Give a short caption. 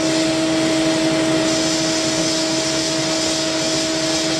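CNC milling machine running, its spindle giving a steady whine at two pitches over a broad mechanical noise.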